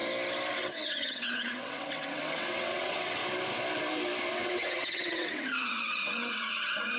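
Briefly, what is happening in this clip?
Toyota 1UZ-FE V8 in a GAZ-24 Volga, revving hard up and down through a tyre-smoking burnout and drift, with tyres squealing.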